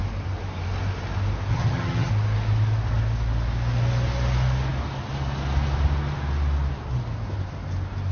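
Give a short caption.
City street traffic: a steady low rumble of car engines and tyres.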